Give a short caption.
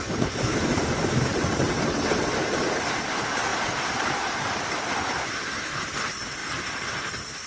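Bandsaw running and cutting through a thick wooden slab: a steady hissing noise, its tone shifting abruptly a few times.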